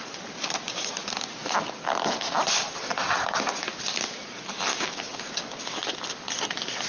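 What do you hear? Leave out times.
Square of origami paper being folded and creased by hand into a kite fold: faint, irregular rustling and crinkling with many short crackles.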